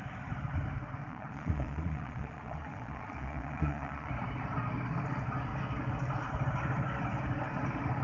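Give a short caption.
Kubota 5501 tractor's four-cylinder diesel running steadily under load, driving a PTO straw reaper that cuts stubble and blows the straw into a trailer.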